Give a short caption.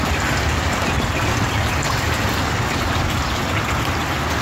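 Water trickling steadily in a garden pond, with Rouen ducks splashing and dabbling at the surface as they hunt goldfish.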